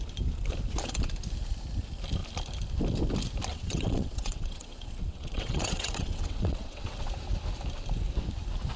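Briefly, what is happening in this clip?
Mountain bike rolling fast down a rough dirt trail: a steady low rumble of tyres and wind on the microphone, with frequent knocks and rattles as the front suspension fork and frame take the bumps.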